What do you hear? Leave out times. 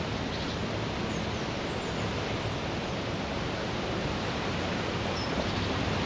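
Steady outdoor background hiss with a few faint, short bird chirps scattered through it.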